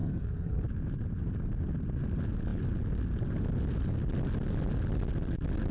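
Heavy wind buffeting on the microphone of a camera on a moving motorcycle, with vehicle noise beneath it; loud and steady throughout.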